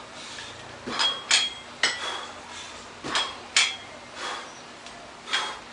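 Plate-loaded dumbbells clinking and knocking as they are lifted and lowered through a dumbbell exercise routine: short metallic clinks about once a second, each with a brief high ring.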